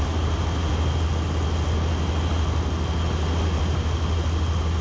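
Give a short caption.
Microlight trike in cruise flight: its engine and pusher propeller running steadily, a loud low drone with a faint high whine, mixed with air rushing past the open seat.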